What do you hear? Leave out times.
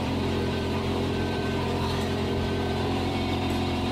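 Electric hair clippers running with a steady hum while tapering the hair around the ear.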